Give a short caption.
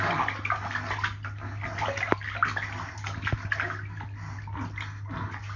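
Shallow bathwater splashing and lapping as a baby lying in a bathtub moves its arms, in small irregular splashes over a steady low hum.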